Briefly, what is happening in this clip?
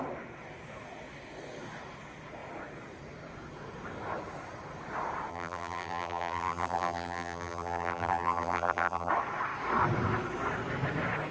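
Jet aircraft flying past at an air show, engine noise swelling and fading as they pass.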